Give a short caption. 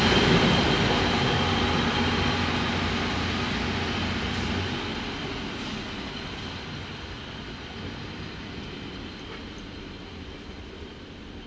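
ALn 668 diesel railcar pulling away from a standstill, its underfloor diesel engines working hard as it accelerates past.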